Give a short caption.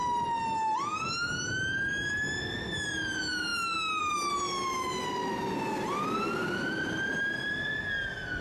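Fire engine siren sounding a slow wail on an emergency turnout: each cycle rises quickly.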